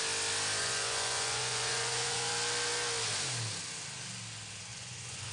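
Chevy V8 race engine on an engine dynamometer making a full-load power pull, its pitch climbing steadily with rpm, then the throttle is closed about three seconds in and it drops to a lower, rougher running.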